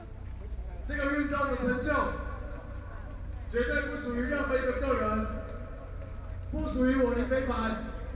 Sunflower Movement, The Sunflower Movement (aka Occupy Parliament) is an ongoing student and civil protest in Taiwan, currently centered at the Legislative Yuan. More than fifty thousand people attended, Commander (college students) are speech